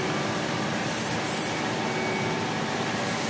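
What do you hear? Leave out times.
Airbrush hissing compressed air over a steady motor hum.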